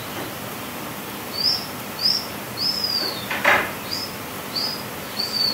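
A small bird calling in the background: a run of six short, high chirps, each rising then falling, spaced a little over half a second apart over about four seconds. A brief scuff comes near the middle.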